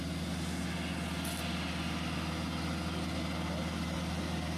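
A heavy engine idling steadily, a low hum with several steady tones.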